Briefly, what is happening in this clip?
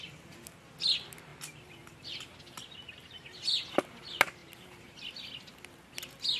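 Small birds chirping on and off.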